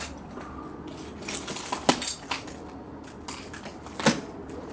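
Footsteps crunching over debris on the floor: scattered clicks, cracks and rustles, with two sharp cracks about two seconds and four seconds in.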